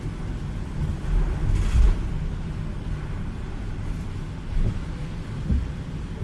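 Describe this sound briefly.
Low, steady rumble of a car's engine and tyres heard from inside the cabin while driving slowly on wet pavement in the rain, with a few brief louder swells.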